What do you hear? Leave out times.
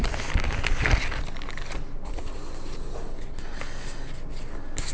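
Plastic packaging being torn open and crinkled.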